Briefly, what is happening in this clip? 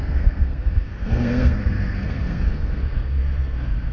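Motocross bike's engine revving hard and repeatedly dropping back as the rider accelerates, shifts and rolls off on a dirt track, the pitch climbing in several long runs. Heavy wind rumble on the bike-mounted microphone underneath.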